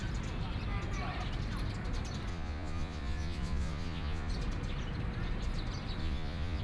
Afternoon sitting in the park, Traffic Sound, Sunny weather
Please turn up the volume a little
Binaural recordings, Sony PCM D100 + Soundman OKM II